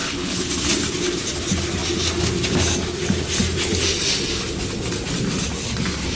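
Cloth rag rubbing over a plastic motorcycle fuel tank in steady back-and-forth wiping strokes, cleaning the tank with brake cleaner.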